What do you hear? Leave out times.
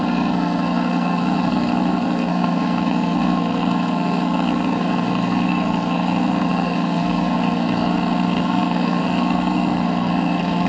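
Audi R8 V10 performance's 5.2-litre V10 idling steadily at a raised cold-start idle.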